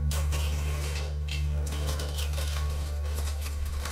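A steady low hum under faint light clicks and rustles as the blind's pull cord is drawn through and its plastic base rail is handled.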